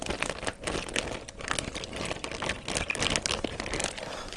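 Plastic freezer bag crinkling faintly in irregular crackles as it is handled and kneaded, working brine around the chicken wings inside.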